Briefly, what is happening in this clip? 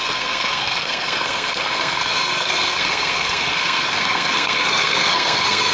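Steady rush of wind and road noise from riding a bicycle through city traffic, with a faint steady whine underneath and a few light clicks.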